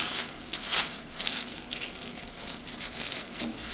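Thin plastic produce bag crinkling and rustling as hands open it out, an irregular run of crackles, a little louder about a second in.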